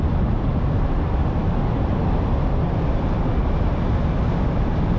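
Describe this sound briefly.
Car driving steadily along an asphalt road: a constant, deep rumble of road and wind noise.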